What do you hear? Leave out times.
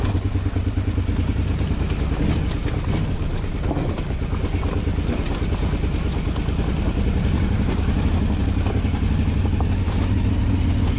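990 motorcycle's engine running steadily while riding, a constant low drone with little change in pitch.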